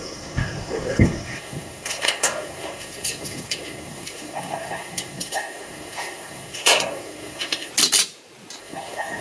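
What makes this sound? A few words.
hammer drill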